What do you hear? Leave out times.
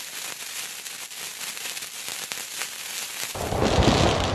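Fireworks.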